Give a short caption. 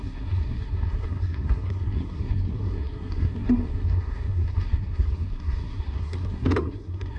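Mountain bike rolling along a dirt forest singletrack: a steady low rumble of the tyres on the trail, with a few sharp knocks and rattles as the bike goes over roots and bumps.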